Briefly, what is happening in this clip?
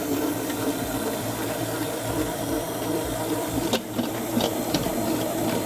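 Stand mixer motor running at speed, its whisk whipping a mascarpone cream filling toward firm peaks.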